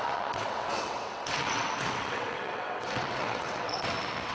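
Basketballs bouncing on a gym's wooden court, a few sharp separate bounces ringing in the hall over a steady background of voices and movement.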